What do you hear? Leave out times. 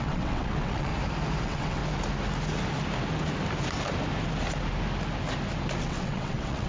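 Steady low urban rumble and hum of a back alley.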